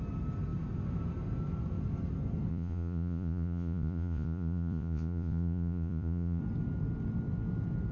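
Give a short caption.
Airbus A330-300 jet engines heard from inside the cabin during takeoff.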